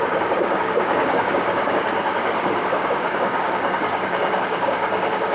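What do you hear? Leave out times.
Hankyu 9300-series electric train running on the line, heard from inside at the front of the train: steady running noise with a steady hum, and scattered clacks of wheels passing over rail joints and points at irregular intervals.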